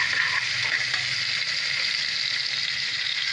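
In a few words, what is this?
frying food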